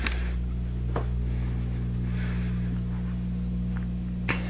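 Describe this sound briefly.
A steady low hum, with a few short rustling and handling noises from a handheld camera being moved, spread through the stretch.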